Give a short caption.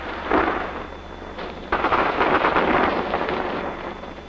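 Small-arms gunfire: rifle shots and bursts of automatic fire at irregular intervals, each trailing off in an echo.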